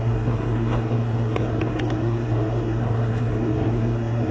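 Steady low rumble and hiss of outdoor background noise, with a few faint clicks about one and a half to two seconds in.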